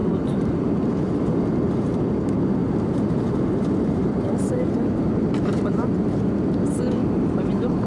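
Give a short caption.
Steady, loud airliner cabin noise in flight.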